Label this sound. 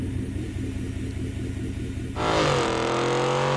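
truck exhaust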